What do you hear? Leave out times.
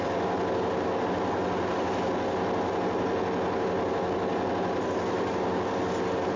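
A moving train heard from aboard: a steady, unbroken rumble of wheels on the rails with a constant hum of several held tones.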